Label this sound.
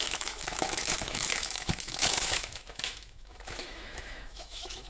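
plastic wrap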